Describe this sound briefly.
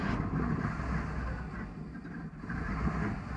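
1985 Crusader Marine 270 inboard, a small-block Chevy 350 (5.7 L) V8 with a four-barrel carburettor, heard in its engine compartment.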